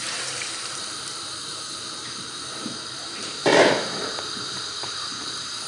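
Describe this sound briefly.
Kitchen sounds of vegetables being rinsed and cooked: water sloshing and running, with many small clinks and knocks of cut stems and metal pots.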